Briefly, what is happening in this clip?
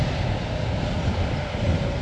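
Airbus A321neo airliner landing and rolling out on the runway: its twin turbofan engines make a steady loud rumble, with thin engine whines sliding down in pitch.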